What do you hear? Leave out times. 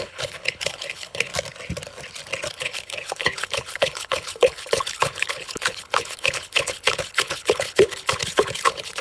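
Spiral coil whisk beating a runny yellow mixture in a glass bowl.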